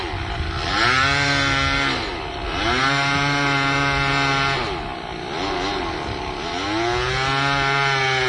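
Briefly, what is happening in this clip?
Two-stroke chainsaw engine powering a homemade radio-controlled speed boat, running at high revs.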